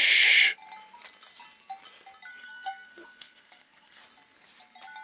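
A sharp, hushing 'shhh' hiss from the herder for under a second, then faint, irregular clinking and ringing of livestock bells.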